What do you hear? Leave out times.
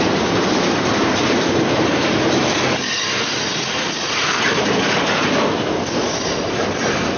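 Freight train's flatcars rolling past close by, steel wheels running over the rail with a clattering rhythm and some wheel squeal.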